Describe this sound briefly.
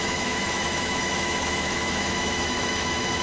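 Helicopter in flight, heard from inside the cabin: a steady, loud drone of rotor and turbine noise with a constant high whine running through it.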